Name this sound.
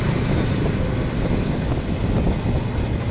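train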